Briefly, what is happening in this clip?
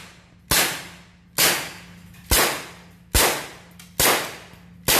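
KJW M9A1 gas blowback airsoft pistol firing about sixteen sharp shots, each with a short room echo.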